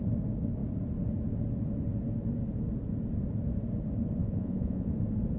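Car driving at a steady pace: a continuous engine and road rumble with a faint steady engine hum and no revving.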